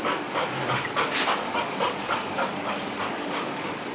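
A dog panting quickly and rhythmically, about four breaths a second.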